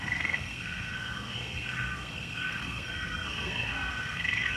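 Frogs calling in short, repeated trills, several overlapping, over a steady low background noise, with one brief sliding chirp right at the start.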